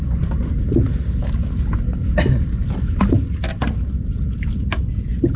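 Steady low rumble aboard a fishing boat at sea, with scattered short clicks and knocks.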